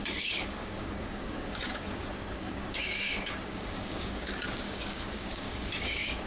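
Steel spatula scraping across a flat tava griddle as fried eggplant slices are lifted off: three short scrapes, with a few lighter clicks between them.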